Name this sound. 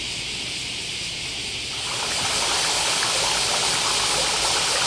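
fountain water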